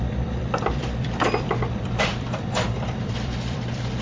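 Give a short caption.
A steady low hum, with scattered small clicks and taps as the plastic parts of a drone's gimbal and body are handled during disassembly.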